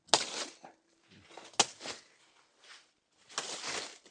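Footsteps crunching through dry leaf litter and undergrowth: several separate rustling crunches, with one sharp click about halfway.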